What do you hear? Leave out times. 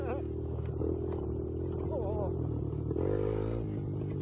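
Honda TRX250EX ATV's single-cylinder four-stroke engine running steadily.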